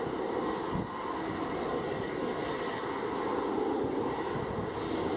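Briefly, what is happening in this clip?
Boeing 737-800's CFM56 jet engines spooling up.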